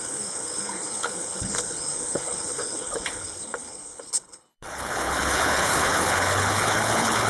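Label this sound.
rain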